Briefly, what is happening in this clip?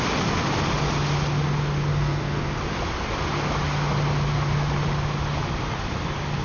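Ocean surf washing in.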